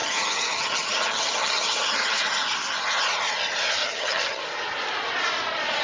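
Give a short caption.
The King Tech turbine of a Carf Models Viper Jet RC model jet, a loud whining jet rush as it makes a fast pass.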